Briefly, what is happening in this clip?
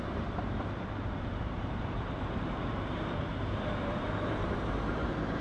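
Heavy semi-trucks driving past one after another, their diesel engines running and tyres on the road, swelling louder as each one goes by.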